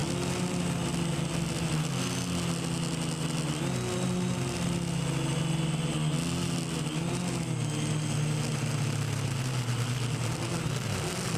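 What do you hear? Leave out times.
Quadcopter's four motors and propellers buzzing in flight, heard from a camera mounted on the craft.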